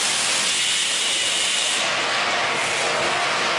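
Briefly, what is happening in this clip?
Loud, steady hissing machinery noise of a galvanizing plant hall.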